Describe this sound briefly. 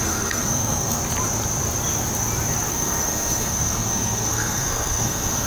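Insects trilling in one steady high-pitched drone by the pond.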